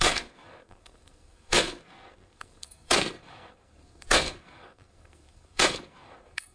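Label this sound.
rifle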